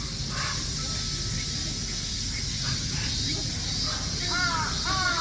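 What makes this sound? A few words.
bird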